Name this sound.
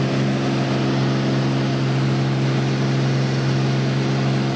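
airplane engine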